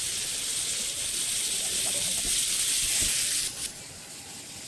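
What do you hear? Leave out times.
Sauce and meat sizzling on hot cast-iron teppanyaki plates.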